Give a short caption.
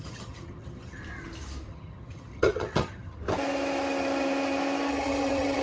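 Scattered knocks and clinks of glass jars being handled on the counter.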